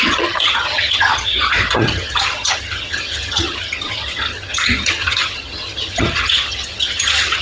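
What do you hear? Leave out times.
Close-miked chewing of a person eating curry and rice by hand: faint, irregular wet mouth clicks and smacks, with a few soft low thuds.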